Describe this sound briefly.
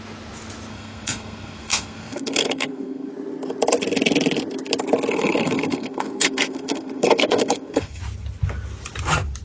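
Irregular clicks and taps of a Nikon D90 camera body being handled: its small plastic and metal parts knock as it is put back together and a lens is fitted.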